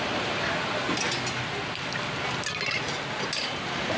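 Metal kitchen utensils clinking against steel pots and bowls several times, in small clusters about a second in and near three seconds, over a steady background rush.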